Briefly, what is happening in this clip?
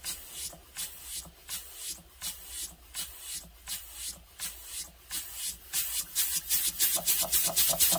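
Model single-cylinder horizontal mill engine running on compressed air.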